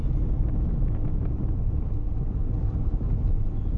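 A moving vehicle's steady road and engine noise, with wind rumbling on the microphone.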